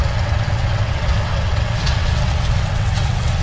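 A machine's engine running with a steady low hum, with a few faint clicks over it.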